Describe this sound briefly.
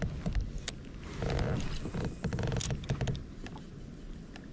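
Scattered small clicks and knocks of fishing gear on a plastic fishing kayak.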